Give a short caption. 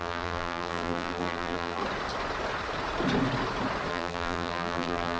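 Diesel multiple unit moving slowly, its engine and running noise steady, heard through an open carriage window.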